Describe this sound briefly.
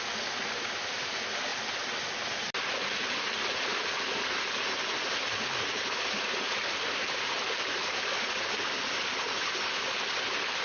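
Steady rush of a stream and waterfall.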